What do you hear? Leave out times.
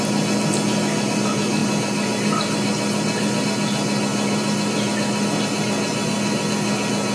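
Steady hiss with a constant low hum underneath, unchanging throughout.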